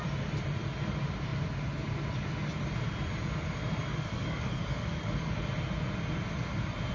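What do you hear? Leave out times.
Boeing 777-300ER cabin noise on the descent to landing, heard from a window seat over the wing: a steady low rumble of the GE90-115B engines and rushing air, with a faint steady high whine over it.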